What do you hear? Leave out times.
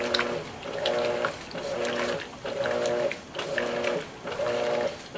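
Electrolux LWI13 top-load washing machine agitating during its first rinse.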